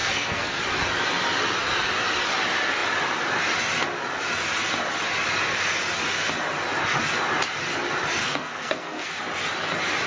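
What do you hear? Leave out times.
Shark upright vacuum cleaner running, a steady motor sound and rush of air, its suction drawn through the hose and wand.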